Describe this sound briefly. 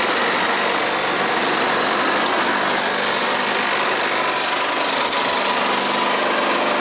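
Small petrol engine of a walk-behind power pesticide sprayer running steadily while spraying.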